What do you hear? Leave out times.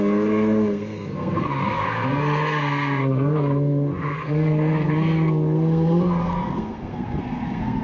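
BMW E36 engine revving hard, its pitch climbing and dropping again and again as the car is thrown through a tyre-marked course, with tyres squealing as it slides.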